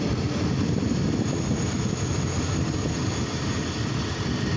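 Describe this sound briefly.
Passenger train carriage running on the rails, heard through an open window: a steady low rumble with wind rushing past.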